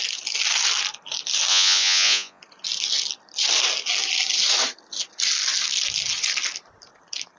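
Rustling and crinkling of clothing being unfolded and handled close to the microphone, in repeated crisp bursts about a second long with short pauses between them.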